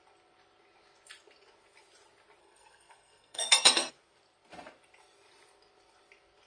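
A china dinner plate and a metal fork clattering together about three and a half seconds in, followed a second later by a smaller knock. Between them there are only faint small ticks over a low steady hum.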